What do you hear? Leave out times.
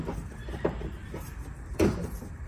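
Small trim clips being pushed by hand onto the studs of a car's rear body panel: a few sharp clicks and knocks.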